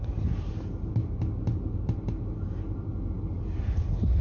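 Steady low rumble inside a parked car, with a few light clicks and taps, the sharpest about a second in.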